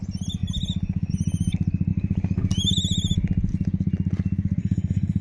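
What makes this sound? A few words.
engine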